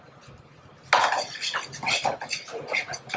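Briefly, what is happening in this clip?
Metal tongs clinking and scraping against an aluminium sauté pan as pasta is stirred and tossed over a gas burner, in a string of short metallic clicks and scrapes.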